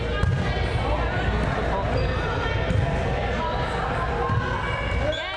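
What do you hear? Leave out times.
Indoor volleyball play in a gymnasium: the ball being hit and bouncing, with players' calls and voices throughout.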